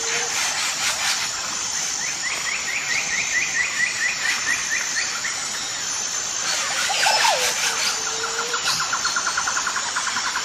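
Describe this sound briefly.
Outdoor nature ambience: a steady high insect drone.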